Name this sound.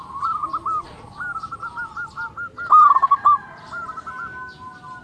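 zebra dove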